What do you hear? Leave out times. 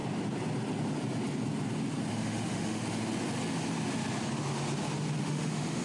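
Engines of a pack of figure-eight stock cars running hard around the track, their pitch rising and falling as they accelerate and lift.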